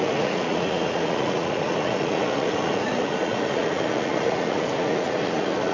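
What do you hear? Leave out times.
Radio-controlled model trucks running: a steady mechanical din of small electric drives and gearing, with a squealing whine, in a reverberant show hall.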